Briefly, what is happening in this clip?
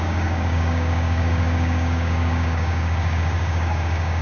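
Engine of a boat travel lift running steadily with a loud low drone while it lowers a sailboat into the water.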